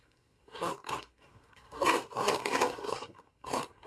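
A man slurping and lapping water from a pet water bowl with his face down in it, like a dog drinking. A short burst of slurps comes about a second in, a longer run of wet slurping follows from about two seconds, and one more comes just before the end.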